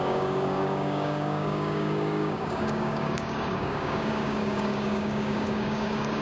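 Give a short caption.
In-cabin sound of a 1998 Dodge Avenger's 2.5-litre V6 in a full-throttle run.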